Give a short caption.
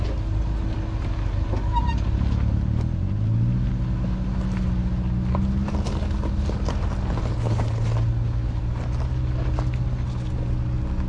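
Ford Bronco Sport engine running at low speed as the SUV crawls over a rough dirt trail, with occasional knocks and clicks.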